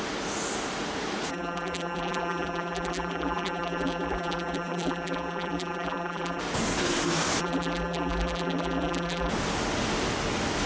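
Steady hissing noise, with one louder rushing swell about six and a half seconds in.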